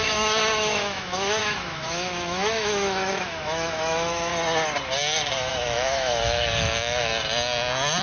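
Motocross dirt bike engine heard at a distance, its pitch rising and falling as the rider works the throttle and shifts through gears, with a sharp climb near the end before it drops off.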